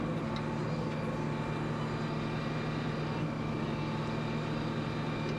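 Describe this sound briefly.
Sawmill machinery running steadily with the log on the carriage: a constant low drone with a few steady tones, unchanged throughout.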